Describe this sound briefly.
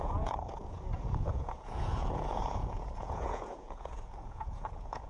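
Ice hockey skate blades carving and scraping across outdoor rink ice as players skate, with occasional sharp clacks of sticks on the puck. A low rumble comes and goes under the scraping.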